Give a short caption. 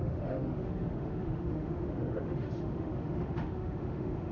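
Steady, loud cabin noise of a Boeing 747 airliner in cruise, heard from the upper deck: engine and airflow noise.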